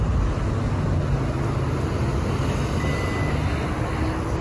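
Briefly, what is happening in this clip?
Steady low rumble of road traffic passing on a nearby street.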